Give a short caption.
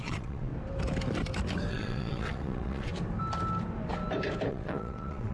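Metal clicks and clanks of a winch bar working a flatbed trailer's strap winch as a cargo strap is loosened, over a steady low rumble.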